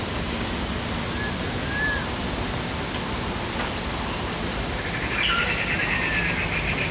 日月大道院, 埔里鎮桃米里 - Bird calls
Bird calls
Zoom H2n MS+XY